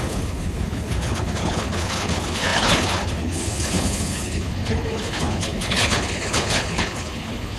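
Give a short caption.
Container freight train's wagons rolling past at close range: a steady low rumble of steel wheels on the rails, broken by irregular knocks and clatter.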